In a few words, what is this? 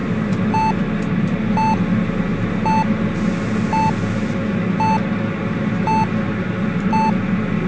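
heart monitor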